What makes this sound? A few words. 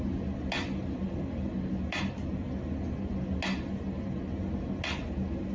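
clicking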